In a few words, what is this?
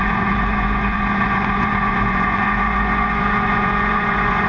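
kart engine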